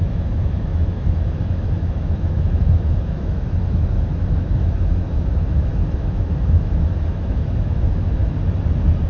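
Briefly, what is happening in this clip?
Strong blizzard wind buffeting the microphone.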